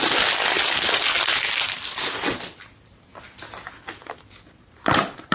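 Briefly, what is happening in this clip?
Clear plastic wrap being torn and crinkled off a small cardboard cosmetics box.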